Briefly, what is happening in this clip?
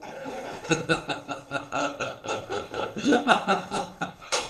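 Laughing.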